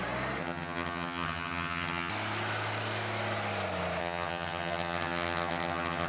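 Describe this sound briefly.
Orion VII city transit bus accelerating away.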